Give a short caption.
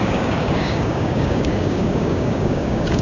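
Surf washing over and around shoreline rocks, a steady rushing with wind buffeting the microphone.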